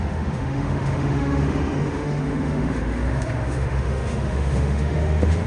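Road traffic and running vehicle engines: a steady low rumble with a droning hum that shifts a little in pitch, swelling about four and a half seconds in and easing off near the end.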